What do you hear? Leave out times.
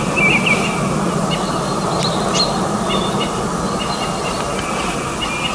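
European robin singing: short, varied high warbling phrases with sudden pitch jumps and brief pauses between them.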